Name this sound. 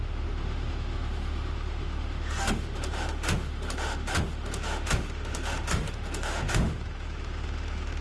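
excavator engine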